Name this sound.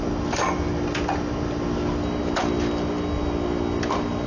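firewood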